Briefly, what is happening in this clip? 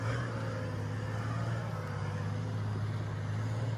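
A Nissan Patrol 4WD's engine revs up and down under load as it climbs a steep rutted track.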